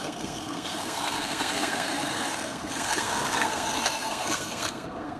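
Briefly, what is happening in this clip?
Benchtop bandsaw cutting a circle out of a pine board.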